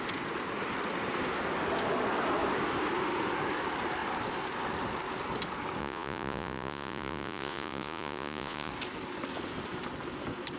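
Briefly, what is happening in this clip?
Steady rush of wind over the microphone and road noise from a moving Inmotion RS electric scooter.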